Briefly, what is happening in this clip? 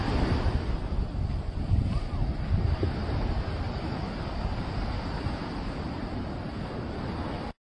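Sea waves breaking and washing up on the shore, with wind buffeting the microphone into a heavy rumble.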